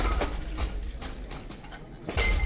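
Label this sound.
barbell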